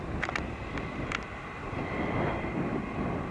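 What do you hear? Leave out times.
New Holland tractor's diesel engine running steadily as it pulls a twin-rotor hay rake through the swath.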